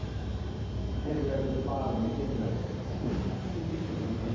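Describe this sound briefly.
Indistinct voices of people talking at a distance, in short scattered snatches over a low steady room hum.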